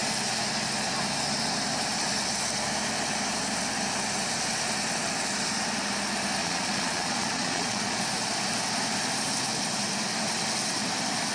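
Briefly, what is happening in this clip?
Deutz-Fahr 6095 HTS combine harvester running steadily under load, harvesting corn while unloading grain through its auger. The machine noise is loud and even.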